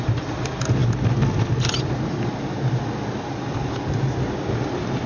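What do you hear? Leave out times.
Passenger train rolling steadily along the track, heard from aboard: an even low rumble with a few sharp clicks scattered through it.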